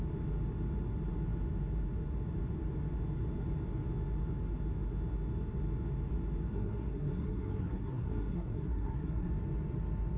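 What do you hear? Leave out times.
Steady in-cabin noise of an Airbus A220 climbing out after takeoff, heard beside the engine.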